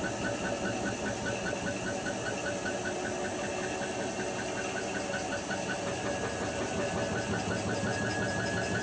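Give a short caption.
Hotpoint HF8B593 front-loading washing machine spinning its drum: a steady motor whine with a fast, even rhythmic pulse.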